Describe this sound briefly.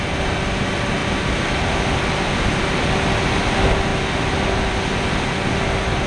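Wing Dragon RC FPV plane in flight, heard through its onboard camera mic: a loud, steady rush of wind and propeller noise with a constant hum from the electric motor running at cruise.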